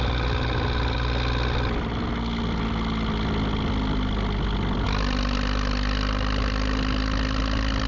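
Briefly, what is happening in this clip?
Zetor 5211 tractor's three-cylinder diesel engine running steadily.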